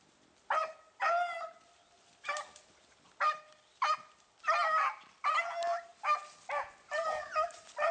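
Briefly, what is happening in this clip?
Beagles baying on a rabbit's scent trail: a run of short, repeated hound calls from several dogs.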